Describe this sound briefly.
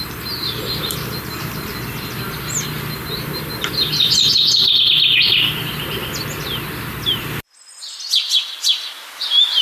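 Songbirds singing.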